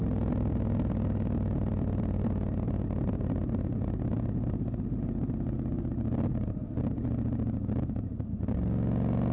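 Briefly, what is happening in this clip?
Triumph Scrambler 1200 XC's 1200 cc parallel-twin engine heard from the saddle at riding speed.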